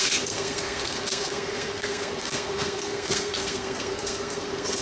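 An Oxo stock cube being crumbled by hand, making a short crackle just after the start, then a few faint clicks. A steady hum runs underneath.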